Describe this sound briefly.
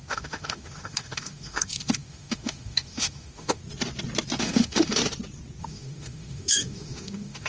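Scattered metallic clicks, clinks and rattles of an automatic scooter's CVT being dismantled by hand: the nut, fan pulley face and roller variator coming off the crankshaft.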